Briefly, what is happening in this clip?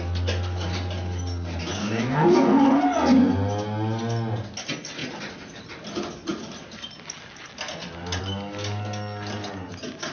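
Young cattle in a tie-stall barn.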